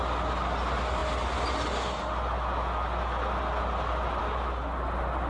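Steady low engine rumble with no sudden events.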